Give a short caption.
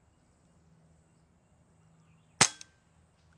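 Benjamin Marauder semi-automatic .22 PCP air rifle.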